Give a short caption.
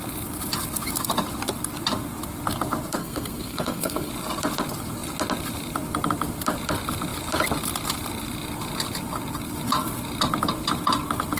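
Budgerigar bathing in a ceramic bowl: light pattering and small ticks from its fluttering wings and splashing.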